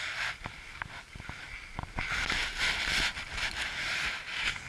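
Handling noise from jacket fabric rubbing over the camera microphone: a rustling scrape broken by many sharp knocks, loudest a little after the middle.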